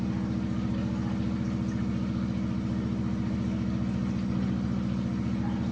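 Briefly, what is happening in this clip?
A steady low machine hum, unchanging throughout, with a few faint light ticks as potatoes are sliced with a knife over a bowl.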